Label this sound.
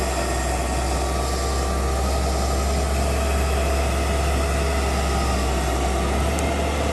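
excavator engine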